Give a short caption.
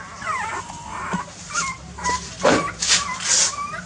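A litter of young puppies whimpering and squeaking: many short, high-pitched cries that bend up and down.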